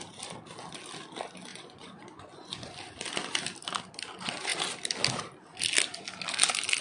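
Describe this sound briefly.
Clear plastic pouches and cellophane wrap crinkling and rustling in the hands as jewellery is unwrapped.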